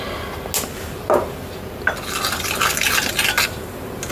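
Plastic spoon stirring a wet paste of baking soda, lemon juice and salt in a small glass bowl, with a faint scratchy scraping against the glass in the middle. Two sharp taps come about a second in.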